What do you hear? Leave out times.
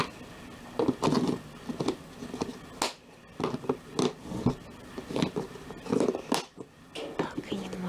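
Plastic food-storage tub with snap-latch lid being handled and opened to get at flour, with a few sharp plastic clicks.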